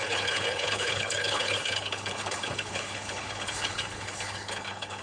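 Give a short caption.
Belt-driven sugarcane juice crusher running and pressing cane.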